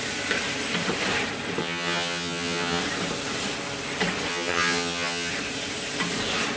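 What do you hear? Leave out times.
Mutton frying in its masala in an aluminium pot: a steady sizzle, with a wooden spoon stirring and knocking against the pot now and then.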